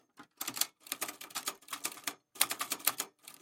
Sound effects > Objects / House appliances
Typewriter Typing 02
A foley recording of a vintage typewriter at medium distance of the microphone typing swiftly.
Una grabación de foley de una máquina de escribir vintage a distancia media del micrófono escribiendo rápidamente.
Bell, Ding, Foley, Keyboard, Keys, Mechanical, Old, Typewriter, Vintage